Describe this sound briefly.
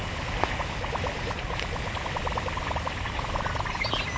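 A buzzbait being reeled back across calm water on a baitcasting reel: a faint rapid ticking with light gurgling from the lure, over a low wind rumble on the microphone.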